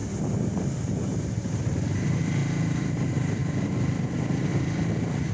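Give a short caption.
Motorcycle engine running as the bike rides along, with wind rushing over the microphone.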